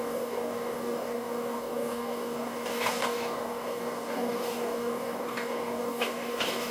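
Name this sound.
packaging handling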